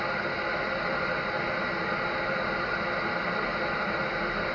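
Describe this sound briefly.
Dryer running steadily: a continuous whirring rush of air and motor with a steady hum, used as soothing white noise.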